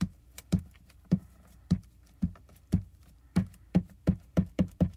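A plastic-cased Versamark ink pad tapped repeatedly through a plastic stencil onto cardstock, dabbing on sticky clear ink. The taps come about two a second at first and quicken to three or four a second in the second half.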